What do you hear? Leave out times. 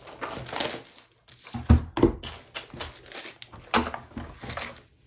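Handling noise of plastic miniature sprues, a bagged set of parts and card decks being packed into a cardboard board-game box: irregular crinkling, rustling and light clacks.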